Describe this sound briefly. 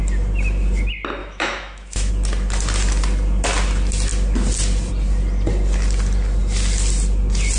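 Wooden rolling pin rolled back and forth over dough under parchment paper, the paper rustling and crinkling with each stroke over a steady low hum.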